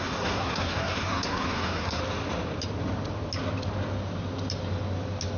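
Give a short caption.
SANY hydraulic excavator's diesel engine running steadily while it loads a truck and swings.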